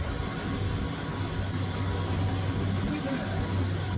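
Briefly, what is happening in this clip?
Steady low mechanical hum of a film scanner's transport running as 8mm film winds slowly through a hand-held cleaning cloth, with a couple of faint clicks.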